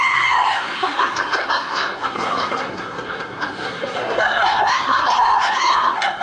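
A small audience laughing, snickering and chuckling together, many overlapping voices. A held high note fades out about half a second in, before the laughter takes over.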